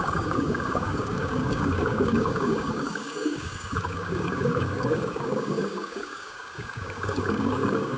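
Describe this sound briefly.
Scuba regulator breathing heard underwater.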